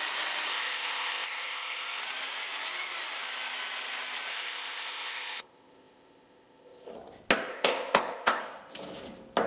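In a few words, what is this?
hammer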